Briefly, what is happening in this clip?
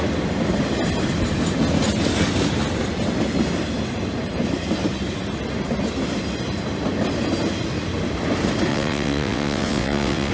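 An empty continuous welded rail train's rack flatcars rolling past: a steady rumble of steel wheels on the rails, with scattered clicking and clacking.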